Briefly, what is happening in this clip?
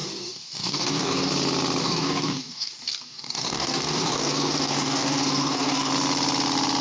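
Lifted pickup truck's engine revving hard in a string of surges as the truck churns through mud.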